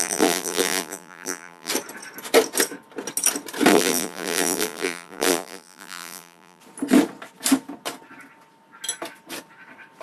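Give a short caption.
Steel chain sprocket, bolts and machined carrier parts clinking and clattering against a metal workbench as they are handled and fitted together.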